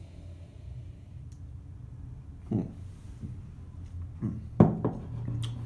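A stemmed beer glass set down on a table: one sharp glass knock about five seconds in, in an otherwise quiet room, with a short appreciative "mm" shortly before it.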